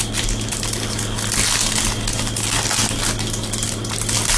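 Clear plastic wrapper of a trading-card pack crinkling and tearing as hands rip it open and peel it off the stack of cards, in faint, irregular crackles.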